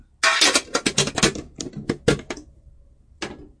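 Quick run of light clicks and knocks as the empty Pokémon tin's cardboard insert and packaging are handled and set aside, then one or two more clicks near the end.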